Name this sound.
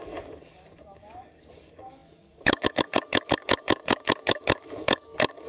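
paintball marker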